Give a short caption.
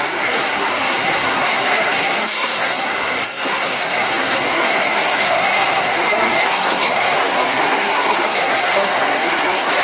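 Container freight train's flatcars rolling past close by: a steady rumble and rattle of steel wheels over the rails, with high metallic wheel squeal at times.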